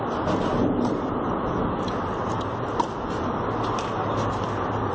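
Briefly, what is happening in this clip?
Steady city traffic noise, with a few faint sharp knocks of a tennis ball being struck during a rally.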